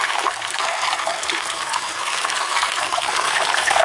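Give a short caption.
Aquarium water trickling and splashing, as from a filter outflow at the surface.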